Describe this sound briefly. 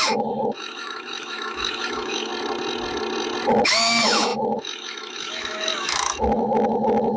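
Small electric motors and gearing of radio-controlled excavators and bulldozers whining steadily.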